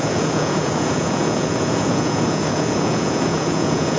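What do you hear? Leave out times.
Steady drone of a small aircraft's engine and propeller with rushing wind noise, heard from a camera carried on board as it flies and banks.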